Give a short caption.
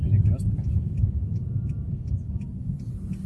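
Car interior during a drive.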